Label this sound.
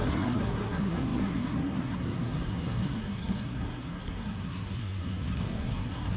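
lawn mower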